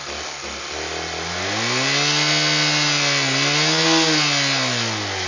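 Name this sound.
motorcycle engine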